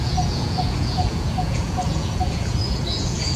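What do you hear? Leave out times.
Birds chirping with short rising calls.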